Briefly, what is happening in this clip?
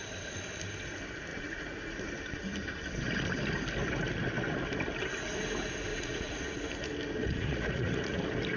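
Underwater sound of a scuba diver breathing through a regulator.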